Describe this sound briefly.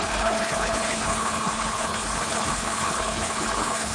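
Airman screw air compressor running unloaded, a steady hum with a whine in several tones.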